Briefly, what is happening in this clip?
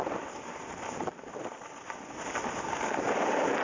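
Wind noise on the microphone of a camera carried while riding down a ski slope, with snow hissing and scraping under the rider.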